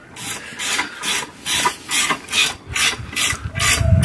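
Footsteps of someone walking, about two steps a second, each step a short scrape.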